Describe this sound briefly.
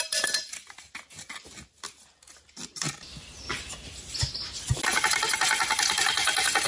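Scattered light taps and knocks.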